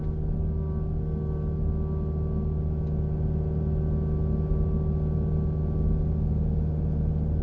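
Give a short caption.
Engine of a land-clearing machine running steadily at a constant speed.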